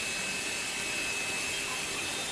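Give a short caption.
Large horizontal band sawmill running, its blade cutting through a big log with a steady high-pitched hiss.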